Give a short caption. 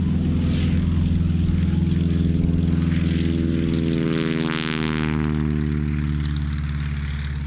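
Propeller-driven aircraft flying past.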